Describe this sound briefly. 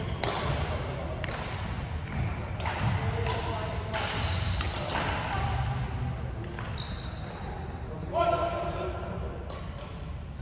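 Badminton rally in an echoing sports hall: rackets striking the shuttlecock and feet landing on the wooden court floor in quick irregular sharp hits, with short high-pitched squeaks of shoes on the floor between them.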